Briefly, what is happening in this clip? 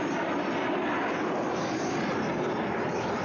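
USAF Thunderbirds F-16 Fighting Falcon fighter jets running loud and continuous overhead, with a sweeping, phasing rise and fall as the jets pass.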